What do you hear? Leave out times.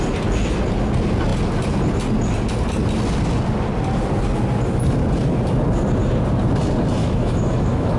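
Tatra tram running along its track: a steady rumble of wheels and running gear, with short clicks as the wheels pass over the rail joints.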